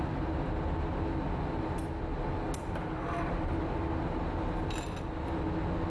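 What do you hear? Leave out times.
Glassblowing hand tools clinking a few times against metal and glass while hot glass is worked at the bench, over a steady workshop hum.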